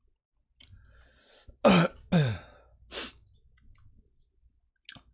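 A man coughs and clears his throat about one and a half seconds in: a sharp cough, then a short throat-clearing sound that drops in pitch, and a brief breathy burst just after.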